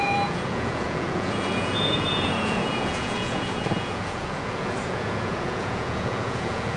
Taipei, Bus 263 broadcasting System
11 July 2009, 09:32